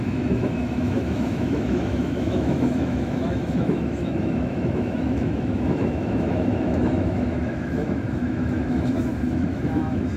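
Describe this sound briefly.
Siemens B80 light-rail car running at speed, heard from inside the car: a steady rumble of wheels on the track with a steady low hum.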